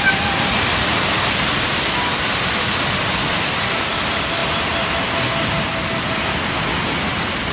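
River rapids rushing through a rocky gorge: a steady wash of water noise, with a few faint held whistle-like tones over it.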